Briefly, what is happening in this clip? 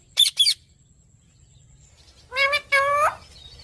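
Indian ringneck parakeets calling in several loud bursts of short, shrill squawks and rapid clicking chatter.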